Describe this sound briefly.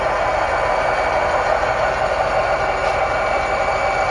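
Sound-equipped model diesel locomotive running steadily as it approaches, its engine sound from the onboard speaker.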